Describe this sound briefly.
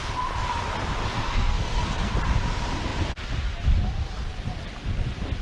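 Wind buffeting the microphone and water rushing past the hulls of an F18 racing catamaran sailing fast under spinnaker.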